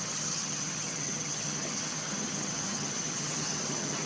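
Outdoor daytime ambience: a steady high-pitched insect drone over a low background rumble, with a few faint chirps.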